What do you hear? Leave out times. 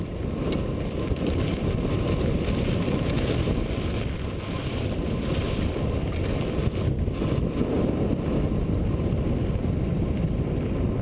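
Wind buffeting the on-body camera's microphone, mixed with the tyres of a mountain bike rumbling over a dirt trail at speed.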